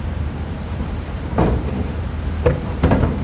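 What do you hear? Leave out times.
A steady low hum with scattered, irregular sharp knocks and clicks.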